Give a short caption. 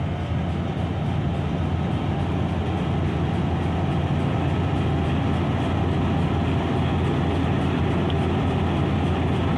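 Swaraj combine harvester running steadily as it cuts and threshes rice: its diesel engine and threshing machinery make a loud, constant mechanical din.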